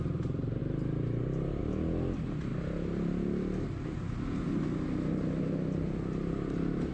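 KTM 250 Duke motorcycle's single-cylinder engine running as the bike rides off, its pitch rising and falling with the throttle.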